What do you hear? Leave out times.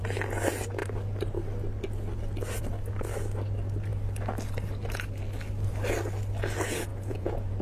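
Close-miked biting and wet chewing of saucy braised beef rib meat, with irregular soft smacks and squelches. A steady low electrical hum runs underneath.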